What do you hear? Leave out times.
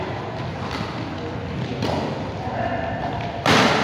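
Badminton rackets striking a shuttlecock in an indoor hall: a few sharp hits, each echoing briefly off the walls.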